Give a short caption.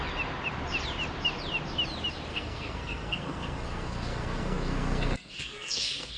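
Newly hatched chicks peeping: a stream of short, high, falling cheeps.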